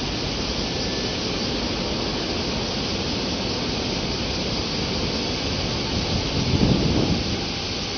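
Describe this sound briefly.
Steady rushing noise of a Boeing 777 airliner rolling out on the runway after touchdown, heard from a distance, mixed with strong wind buffeting the microphone in low rumbling gusts.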